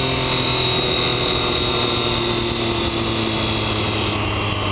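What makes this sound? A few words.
motorcycle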